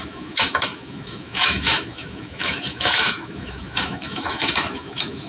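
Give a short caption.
Light plastic clicks and taps as the pieces of a toy makeup kit are handled, opened and set down on a tabletop. They come in scattered clusters.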